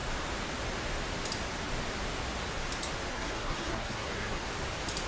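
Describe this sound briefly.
Computer mouse clicking faintly over a steady low hiss.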